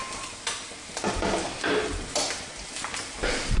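Potato latkes sizzling as they shallow-fry in oil in a frying pan, with scattered sharp crackles of spitting fat. A low rumble comes in near the end.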